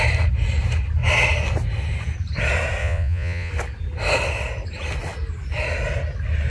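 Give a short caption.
A woman breathing hard from the exertion of lunges.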